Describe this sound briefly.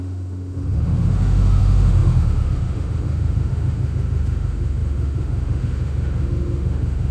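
A steady low hum.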